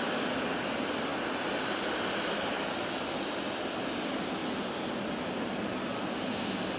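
Boeing 777-300ER's twin GE90-115B turbofans running at taxi power as the jet rolls past: a steady, even rushing noise.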